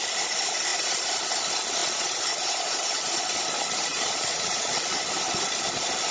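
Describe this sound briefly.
Horizontal band sawmill blade running through a large timber block: a steady sawing hiss with constant machine tones underneath.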